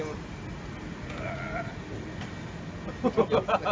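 A man laughing in a quick run of short ha-ha bursts near the end, the loudest sound here, over a steady background hum.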